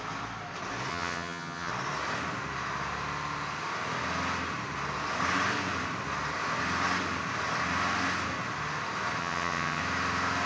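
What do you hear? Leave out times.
2015 Mitsubishi Triton MN's 2.5-litre four-cylinder turbo-diesel engine running with the vehicle standing still.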